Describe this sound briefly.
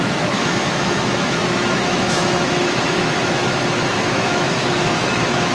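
Steady drone of running machinery with a constant hum on top, unchanging throughout, like the continuous noise of equipment running among large process pipes and tanks.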